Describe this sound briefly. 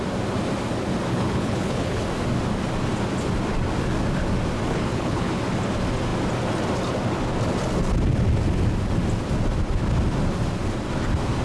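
Hurricane-force wind blowing loud and steady, with wind buffeting the microphone.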